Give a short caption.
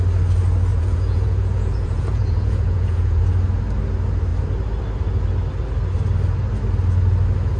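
Steady low hum of an engine running at idle, even and unchanging throughout.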